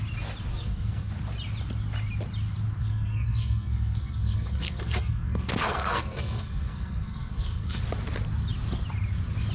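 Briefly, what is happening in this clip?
Outdoor park ambience: birds chirping over a steady low hum.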